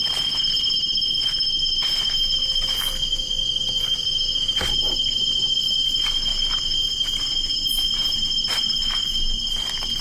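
Insects singing in a steady, unbroken high-pitched drone on two pitches, with scattered light taps and knocks.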